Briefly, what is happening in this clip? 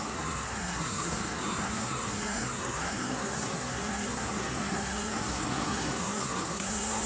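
Tree trimmers' power equipment running, a continuous motor drone.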